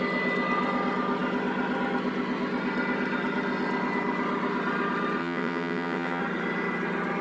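Lionel Legacy ES44 model locomotive's onboard diesel engine sound, a steady, pulsing rumble, as the O-gauge train rolls along the track.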